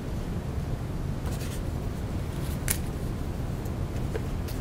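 Sweet potato slices being set by hand into a hot oiled skillet: three soft clicks, each a second or two apart, over a faint steady hiss.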